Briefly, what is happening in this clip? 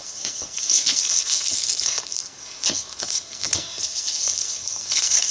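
Bread dough being kneaded by hand in a stainless steel bowl, with a disposable glove rustling: irregular soft squishing and crinkling.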